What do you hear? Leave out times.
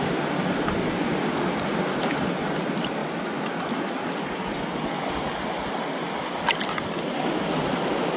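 A shallow mountain stream flowing and trickling over stones, a steady rush of water. A few brief knocks close by cut through it.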